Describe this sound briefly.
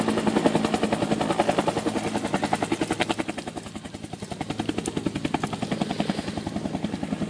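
Military helicopter flying low and setting down, its rotor blades chopping rapidly over a steady engine drone.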